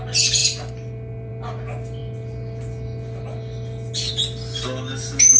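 A newly hatched Moluccan cockatoo chick giving a few short, high squeaks, the loudest near the end, over the steady hum of the egg incubator.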